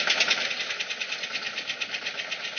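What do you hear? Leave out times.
Small off-road vehicle's engine running with a fast, even clatter.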